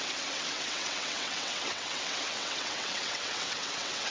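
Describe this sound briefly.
Water jetting from a pipe into a crowded salmon holding tank, a steady, loud rushing and splashing as the fish churn the water.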